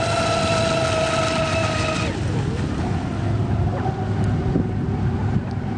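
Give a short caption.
RC race boat's SSS 3674 2075kv brushless motor on 6S, with its surface-drive prop, whining at high speed on passes.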